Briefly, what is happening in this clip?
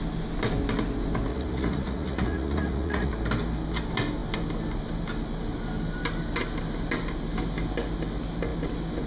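Hand screwdriver turning screws into a monitor's metal chassis: scattered small clicks and ticks of the bit and screws against metal, over a steady low hum.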